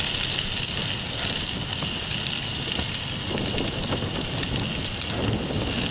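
Food sizzling steadily in a hot frying pan, a high hiss with a few small clicks.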